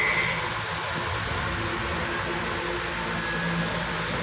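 Insects, likely crickets, chirping steadily in a high, pulsing trill, over a faint steady low hum.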